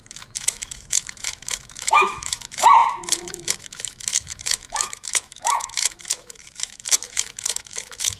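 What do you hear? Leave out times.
Plastic 3x3 Rubik's cube being turned quickly during a solve: a fast, irregular run of clicking layer turns.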